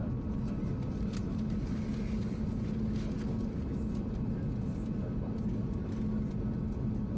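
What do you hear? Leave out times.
Steady cabin drone of an Airbus A321neo on the ground, a low hum with a few faint clicks here and there.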